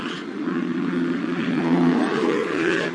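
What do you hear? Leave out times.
Motocross bike engines racing past, their pitch repeatedly rising and falling as the riders rev and back off.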